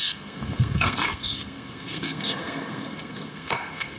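A drill bit's shank being pushed and worked through the bolt holes of a homemade paper gasket on a water pump body: short scrapes and rubbing, with two sharp ticks near the end.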